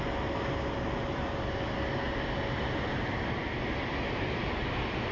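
Steady engine and propeller drone heard inside the cargo hold of a turboprop military transport aircraft in flight, with a faint steady tone that fades out about three seconds in.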